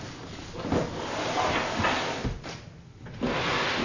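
Hard plastic graded comic slabs being stacked and slid across a wooden tabletop: faint rubbing and sliding, with a few light knocks as the cases meet, and a longer slide near the end.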